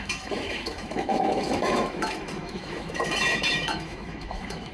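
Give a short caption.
Stainless steel dog bowls clinking and scraping on a tiled floor as several dogs eat from them.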